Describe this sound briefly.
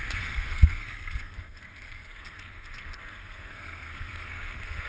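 Mountain bike rolling fast down a packed-dirt trail: tyre noise on dirt and gravel with wind buffeting the helmet-mounted microphone, and occasional knocks over bumps.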